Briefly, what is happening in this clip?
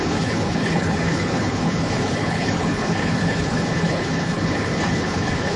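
Helicopter in flight heard from inside the cabin: a steady, loud drone of engine and rotor with a constant high whine running through it.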